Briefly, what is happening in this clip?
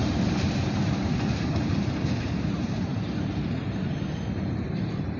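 A GE CC 201 diesel-electric locomotive and a Henschel BB 303 diesel-hydraulic locomotive, coupled together, pass by with their diesel engines running and wheels rumbling on the rails.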